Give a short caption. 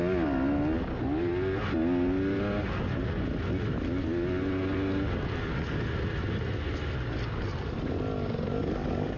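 Dirt bike engine revving, rising and falling in pitch again and again as the throttle is opened and closed through the gears.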